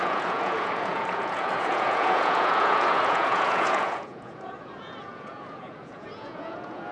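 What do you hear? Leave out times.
Stadium crowd cheering in two swells.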